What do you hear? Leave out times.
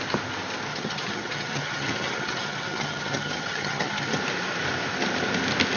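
Bachmann HO-scale Soo Line GP40 model diesel locomotive running past.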